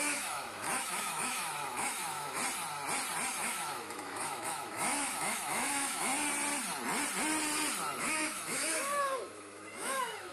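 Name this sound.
RC car engine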